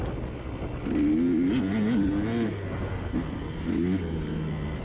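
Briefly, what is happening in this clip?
Dirt bike engine running under way.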